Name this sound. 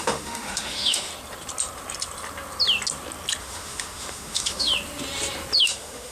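bird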